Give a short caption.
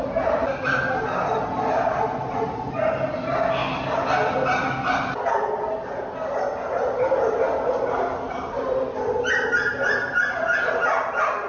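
Many kennelled dogs barking and yipping at once in a shelter kennel room, a continuous chorus with background voices.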